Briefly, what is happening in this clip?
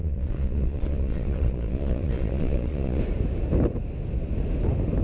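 Heavy wind buffeting the microphone of a rider's head-mounted camera during a fast gallop on horseback: a steady, fluttering low rumble.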